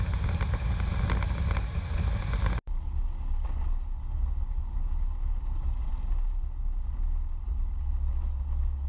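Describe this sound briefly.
Toyota AE86 Sprinter driving at road speed, heard from outside the car: a steady wind rumble on the microphone mixed with road and engine noise.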